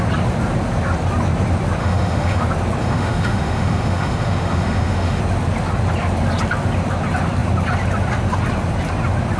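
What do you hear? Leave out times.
A large flock of market-age broiler chickens making scattered short calls over a steady low hum.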